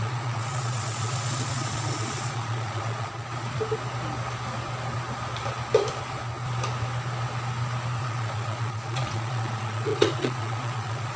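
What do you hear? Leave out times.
Steady fan-like hum, with a few light knocks and clicks of plastic bottles and a measuring cup handled and set down on a tiled counter.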